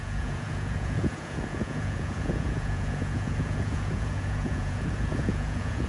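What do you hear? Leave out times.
Wind buffeting the microphone over a boat's engine running steadily.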